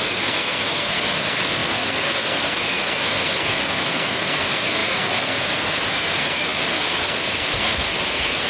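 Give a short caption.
Waterfall.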